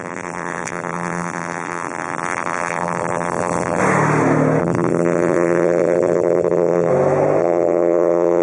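A car passes with tyres hissing on the wet road. Then the Ferrari Enzo's V12 engine pulls away under acceleration, its note rising steadily in pitch and growing louder through the second half.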